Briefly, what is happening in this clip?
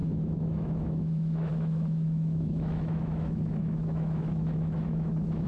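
Jet boat engine running steadily at a constant cruising speed, its pitch holding even, with wind buffeting the microphone and water rushing along the hull.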